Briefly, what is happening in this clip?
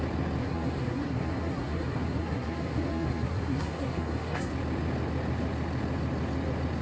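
Interior sound of a NovaBus RTS transit bus, its Cummins ISC diesel engine running steadily at low speed, heard on board.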